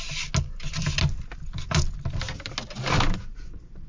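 Sharp plastic clicks and knocks from the lid of a truck cab's built-in fridge being handled, a few separate strikes with the loudest about two seconds in and a rustle near the end.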